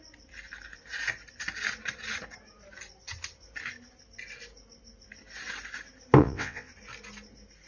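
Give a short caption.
Paper cupcake liners crinkling and rustling as they are pressed by hand into the cups of a metal cupcake tray.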